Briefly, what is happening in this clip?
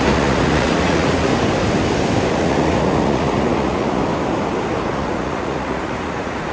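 Ocean surf washing onto a beach.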